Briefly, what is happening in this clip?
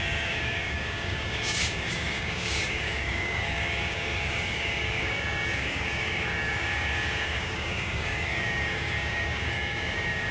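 Electric hair clippers buzzing steadily while cutting hair, with a few brief clicks.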